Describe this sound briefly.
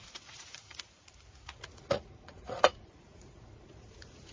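Handling noises: scattered light clicks and knocks.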